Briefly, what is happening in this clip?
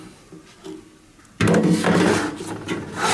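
Handling noise: a gloved hand rubbing and scraping against the tissue processor's stainless-steel panels and black plastic handles.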